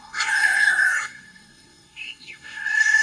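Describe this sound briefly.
Indian peafowl (peacock) calling.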